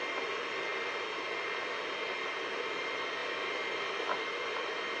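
Steady hiss and faint whine of a running 286 PC, its fan and Seagate ST-251 MFM hard drive, while a virus scan reads the disk. There are two faint clicks near the end.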